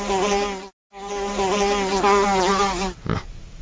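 A housefly buzzing in flight, its pitch wavering, in two stretches with a brief break after about a second. A short sharp sound comes just after three seconds in, then the buzz starts again near the end.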